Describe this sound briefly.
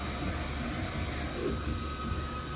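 Liquid nitrogen jetting from a hose nozzle into a stand mixer's bowl of ice cream mix: a steady hissing rush with a low rumble underneath and a faint steady whine.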